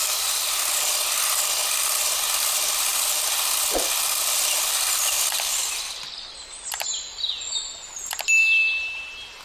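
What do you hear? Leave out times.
Sugar poured in a hissing stream into a glass bowl.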